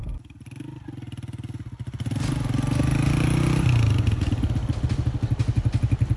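Honda motorcycle's single-cylinder engine pulling away. It grows louder over a couple of seconds, then runs along steadily with a rapid, even beat.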